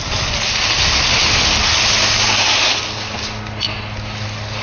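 Mountain bike tyres rolling over dry leaves and grass, a steady rushing hiss mixed with wind on the microphone, which eases off about three seconds in.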